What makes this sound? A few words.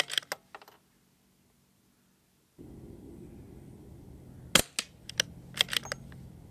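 rifle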